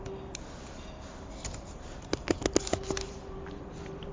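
Computer keyboard keys clicking in a quick run of taps, starting about one and a half seconds in and lasting about a second and a half.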